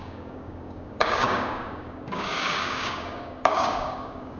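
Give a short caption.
Steel drywall knife scraping wet joint compound: two strokes that each open with a sharp clack and trail off in a rasping scrape, with shorter scrapes between, as mud is worked from the pan onto the ceiling seams.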